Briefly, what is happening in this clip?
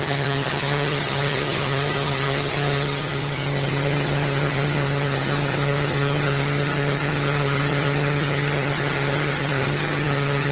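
Electric random-orbit sander with a wool buffing pad, running steadily against a wooden gunstock: a continuous motor hum over the hiss of the pad on the wood.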